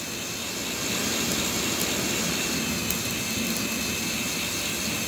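Small battery-powered electric motor driving the 3D-printed plastic gears and leg linkages of a walking spider robot, running steadily with a thin high whine. The robot is free-running with its legs lifted clear of the ground.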